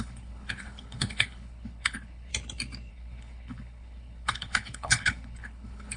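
Typing on a computer keyboard: irregular key clicks, with a quicker run of keystrokes about two-thirds of the way through.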